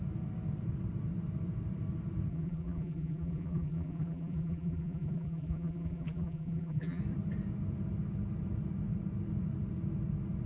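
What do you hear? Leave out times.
Steady, loud low rumble of a Boeing 777-300ER cabin by the wing on approach with flaps extended: GE90 engine and airflow noise.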